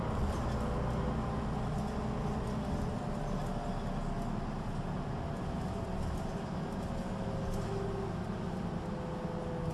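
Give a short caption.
Solaris Urbino 12 III city bus's diesel engine and ZF automatic gearbox running steadily.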